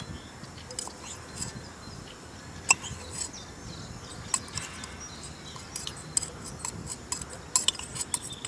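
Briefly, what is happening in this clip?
Scattered metal clinks and clicks from handling the parts of an aluminium moka pot.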